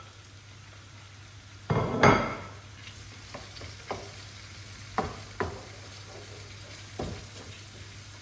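Diced salmon and zucchini frying in oil in a pan, stirred with a wooden spatula: a steady sizzle, a louder burst about two seconds in, and a few short knocks of the spatula against the pan.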